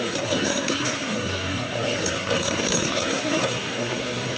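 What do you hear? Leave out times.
Electric hand mixer running at medium speed, its wire beaters creaming butter with brown sugar and salt in a glass bowl, with fine ticking from the beaters against the glass.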